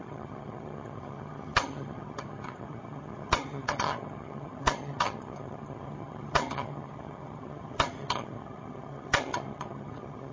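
Ball-peen hammer blows on a seal driver, driving a new rear axle seal into a Ford F100's axle housing until it is seated all the way in: about seven sharp metallic strikes roughly a second and a half apart, several followed by a lighter tap.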